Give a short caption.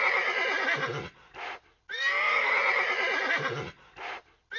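A horse whinnying.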